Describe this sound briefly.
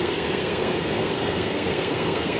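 Freight train of steel hopper wagons rolling past close by: a steady rumble and clatter of wheels on the rails.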